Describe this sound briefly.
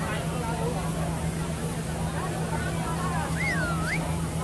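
Steady low drone of a fire truck's engine running close by, under the scattered voices of a crowd of onlookers.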